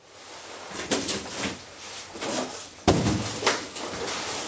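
Thuds and rustling from a large strapped cardboard box being handled, with the loudest thud about three seconds in.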